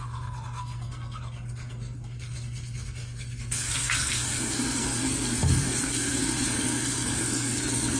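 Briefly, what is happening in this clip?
Tap water running into a bathroom sink while teeth are brushed.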